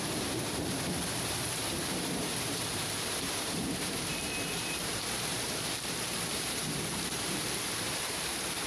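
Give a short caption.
Torrential rain falling hard and steadily, a dense hiss without a break.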